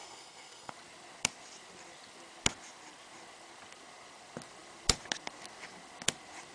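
Plastic shrink-wrap on a boxed iPad being cut open by hand: a few scattered sharp clicks and snaps of the plastic and cutting tool over a quiet background.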